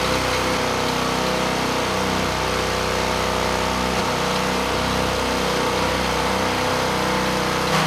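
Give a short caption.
Two small single-cylinder gasoline engines running steadily side by side with the oil drained from their crankcases.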